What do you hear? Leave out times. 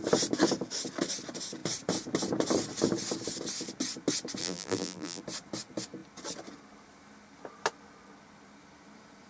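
Stiff bristle brush scrubbing oil paint back and forth across a small painting panel in quick, rasping strokes, laying a brown tone over the whole surface.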